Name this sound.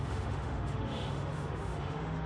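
rumble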